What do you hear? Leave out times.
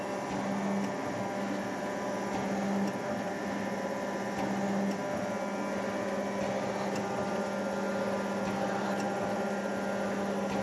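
Slotting machine running, its ram stroking a cutting tool through a steel gear's bore to shape internal splines: a steady machine hum with faint regular ticks.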